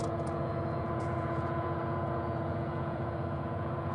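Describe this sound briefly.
Diesel locomotive hauling a long freight train of tank wagons at a distance: a steady deep engine drone with a few held humming tones over it, unchanging throughout.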